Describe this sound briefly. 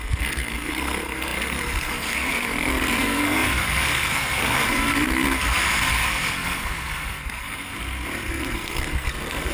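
Motocross bike engine revving hard and dropping back over and over as the rider shifts, accelerates and brakes around a dirt track, with wind buffeting the helmet-mounted microphone.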